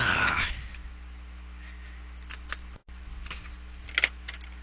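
Pen-style box opener scraping across the packing tape on a cardboard mailing box in one short, loud scrape at the start, without cutting through. A few light clicks and taps follow.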